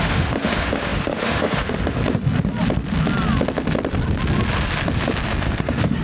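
Aerial firework shells bursting in quick succession, a dense, continuous run of bangs and crackling.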